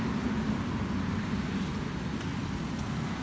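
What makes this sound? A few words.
traffic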